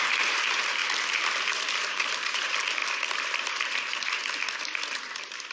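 Congregation applauding, a dense patter of many hands clapping that slowly fades and dies away near the end.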